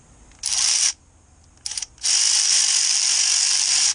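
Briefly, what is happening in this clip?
Milwaukee M12 Fuel cordless electric ratchet running in bursts as it drives a fastener: a short burst, a brief blip.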